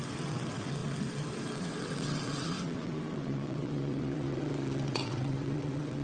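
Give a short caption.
Aerosol can of Würth brake cleaner spraying a steady hiss into a plastic cup to fill it for soaking bearings.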